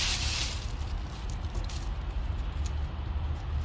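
Masking tape being peeled off a car's window trim after spray painting: a short ripping hiss in the first second, then faint rustling, over a steady low rumble.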